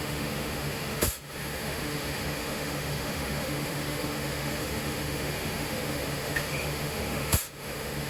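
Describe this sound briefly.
Steady mechanical drone of boiler-plant machinery with a constant low hum.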